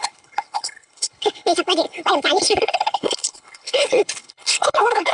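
Chicken squawking in a series of short, pitched calls, loudest near the end.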